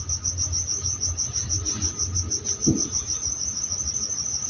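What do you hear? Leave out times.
Cricket trilling steadily, a fast-pulsing high tone, with a faint low hum beneath.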